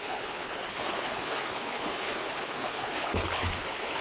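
Steady rushing of a shallow creek riffle. A couple of dull bumps come a little past three seconds, and a sudden splash near the end as a hooked steelhead thrashes at the surface in the shallows.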